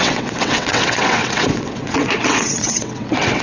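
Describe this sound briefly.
Plastic courier mailer and clear polybag crinkling and rustling in the hands while a bagged cycling jersey is unwrapped, with irregular sharp crackles.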